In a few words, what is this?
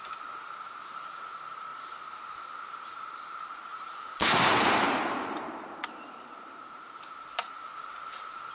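rifle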